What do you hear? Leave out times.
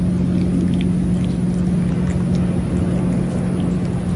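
A cat eating wet food from a steel bowl: faint, scattered small clicks of chewing and licking. Under them runs a steady low hum, the loudest thing heard, with a constant high-pitched whine above.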